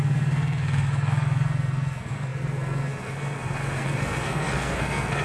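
A motor vehicle's engine running steadily, a low pulsing drone that dips briefly about two seconds in and again about three seconds in.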